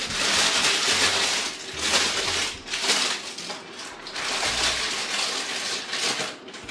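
Baking paper crinkling and rustling as it is crumpled in the hands and then spread and pressed into a springform tin, in several crackly bouts with short pauses between.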